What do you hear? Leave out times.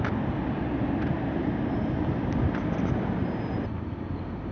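Steady street traffic noise.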